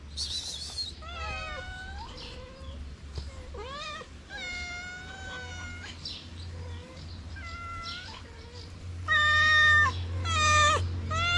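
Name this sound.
cat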